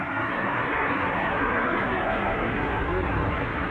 Kuršių Nerija National Park, Lithuania, hydrophones in sand
two hydrophones hidden on seashore's sand